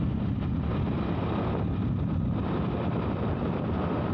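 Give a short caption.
Wind rushing over the microphone and traffic noise while riding a motorbike along a busy road.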